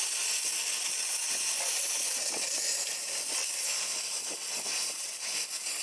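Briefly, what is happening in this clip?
Gas cutting torch hissing steadily as it burns into the steel door edge of a concrete-filled safe, with scattered sharp pops and crackles, which the testers put down to the concrete filling popping when it reaches the burn zone.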